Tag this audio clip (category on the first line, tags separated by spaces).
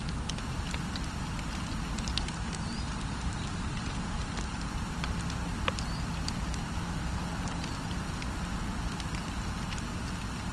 Soundscapes > Nature
alice-holt-forest natural-soundscape nature raspberry-pi soundscape